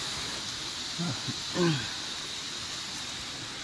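Two short wordless vocal sounds from a man, falling in pitch, about a second and two seconds in, over a steady faint hiss.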